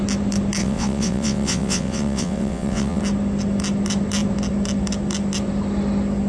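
Light, even ticks, about four or five a second, from a small handheld glass-powder applicator being tapped to sift powder out. A steady low hum runs underneath.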